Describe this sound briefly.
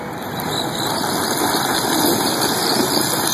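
Radio-controlled truck running across a dusty dirt field: a noisy rush of its motor and tyres on dirt.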